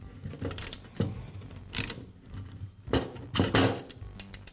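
Nut driver and screwdriver clinking on a heater-element terminal screw and nut as the nut is tightened against the vent-fan-heater's metal housing: a handful of scattered metallic clicks and knocks, the loudest about three-quarters of the way in.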